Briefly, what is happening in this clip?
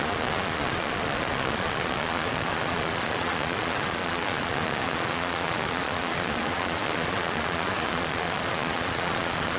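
Heavy thunderstorm rain pouring down, a steady, even hiss.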